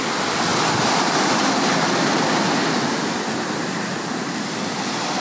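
Ocean surf breaking and washing up the beach in a steady rush, with wind buffeting the microphone. Two brief low thumps come right at the start.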